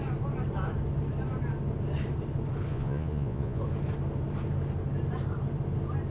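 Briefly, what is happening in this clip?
NABI 416 transit bus's diesel engine idling steadily, heard inside the cabin near the back while the bus stands at a light.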